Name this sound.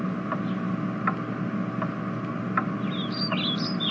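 ticking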